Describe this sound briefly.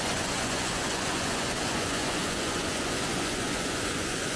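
Waterfall cascading down rock chutes: a steady, even rush of falling water.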